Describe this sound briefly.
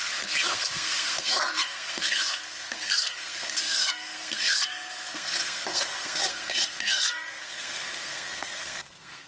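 Sliced chillies, onion and aromatics sizzling in hot oil in a metal wok, with a spatula scraping and knocking against the pan as it stirs.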